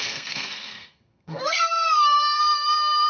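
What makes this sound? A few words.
child voice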